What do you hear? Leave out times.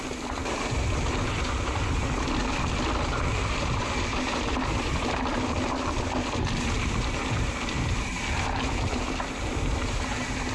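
Wind buffeting the microphone of a camera carried on a mountain bike on a cross-country dirt trail, with the rumble of tyres and trail underneath, rising and easing with the riding. A faint steady hum runs through it.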